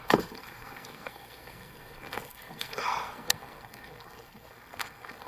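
Handling noises in a kayak while a hooked fish is netted and worked free: a sharp knock about a third of a second in, a thinner click about three and a half seconds in, and soft rustling between.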